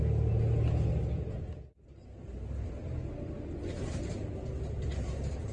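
Loud, steady low rumble of heavy highway traffic with a big truck going by, cutting off about one and a half seconds in. Then comes the quieter running noise of a city transit vehicle heard from inside its cab as it rolls along the street, with some higher hiss near the middle.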